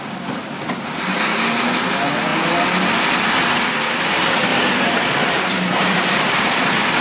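Leyland National Mark 1 bus's Leyland 510 straight-six diesel, heard from inside the saloon, quiet at first and then pulling hard about a second in, its note rising. A short hiss of air comes about three and a half seconds in, and the engine note breaks briefly about five and a half seconds in, a gear change, before climbing again.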